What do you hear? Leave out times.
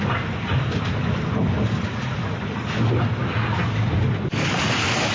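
Sea water rushing and sloshing along a Leopard 45 catamaran's hull, heard muffled from inside the leeward aft cabin.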